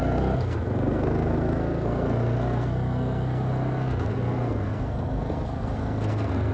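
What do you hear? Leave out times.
Honda XRE 300 Rally's single-cylinder engine with its stock exhaust, running under way.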